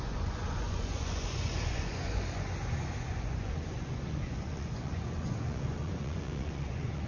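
Steady rumble of road traffic, with the low drone of vehicle engines running.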